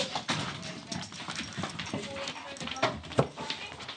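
A dog up close, scuffling and pushing about with a few short whines, among scattered knocks and rustling.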